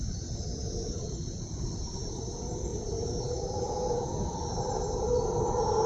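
Mantled howler monkeys roaring, a deep drawn-out call that swells in from about halfway and is loudest near the end, over a steady high-pitched buzz of night insects.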